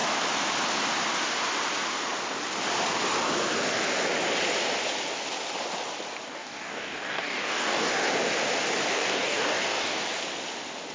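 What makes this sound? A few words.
sea waves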